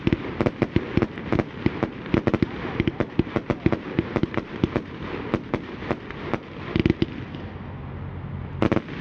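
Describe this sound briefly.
Multi-shot consumer firework cake firing: a rapid, irregular volley of shots and aerial bursts over a steady crackle.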